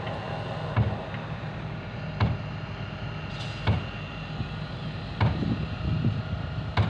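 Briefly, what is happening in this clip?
Steady low hum of construction machinery.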